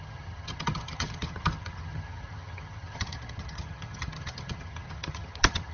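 Computer keyboard typing in two short bursts of keystrokes, one about half a second in and another from about three seconds in, with one sharper key press near the end.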